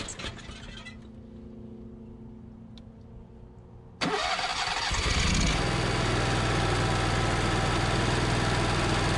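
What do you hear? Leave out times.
Onan 5500-watt RV generator starting on its newly fitted carburetor.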